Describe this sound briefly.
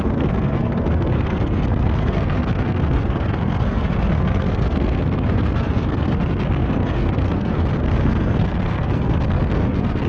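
Heavy, steady wind rush buffeting a camera microphone mounted on the outside of a Chevrolet Camaro 1LE next to its front wheel, at about 70 to 85 mph. Fainter tyre and engine noise runs underneath.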